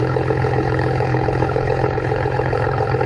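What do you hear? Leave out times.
Ford Bronco 2.7L EcoBoost twin-turbo V6 through a Corsa cat-back exhaust, idling steadily just after start-up.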